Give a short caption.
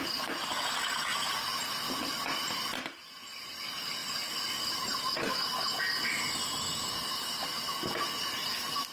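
Steel multi-tool bottle openers clicking and clinking against beer-bottle crown caps and a glass tabletop as caps are pried off.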